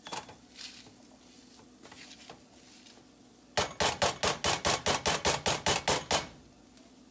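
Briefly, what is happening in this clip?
Metal slotted spatula mashing cooked beans in a skillet, pressing and striking against the pan.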